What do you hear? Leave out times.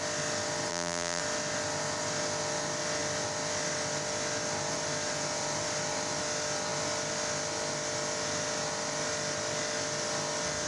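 Kurkure snack production-line machinery running steadily: a loud, continuous mechanical hum and hiss with a constant whine.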